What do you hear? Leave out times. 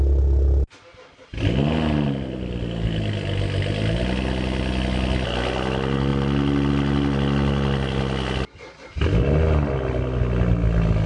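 Car exhausts heard at the tailpipe, one after another with abrupt cuts. Each engine alternates between idling and short revs whose pitch rises and falls, repeated several times in a row.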